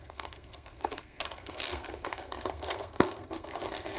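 Plastic fishing-lure packaging crinkling and clicking as it is handled and pressed closed, in faint scattered crackles and taps.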